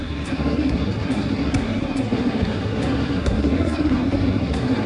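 KTM 1190 Adventure's V-twin engine running at a steady pitch under load as the motorcycle ploughs through deep, soft, powdery sand.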